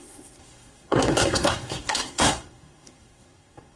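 Laser-cut wooden box parts being handled and knocked together on a workbench: a quick run of clacks and clatters starting about a second in, ending with a louder knock.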